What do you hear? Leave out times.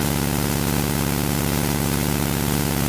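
A steady, unchanging hum made of several held tones, like a motor or engine running.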